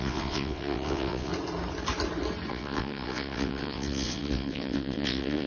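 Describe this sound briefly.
Model steam locomotive's electric motor and gearing whirring steadily as it runs in reverse along the track under DCC automation, with a few faint clicks along the way.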